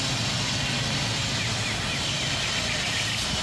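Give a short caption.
Steady low outdoor background rumble, with a few faint bird chirps over it.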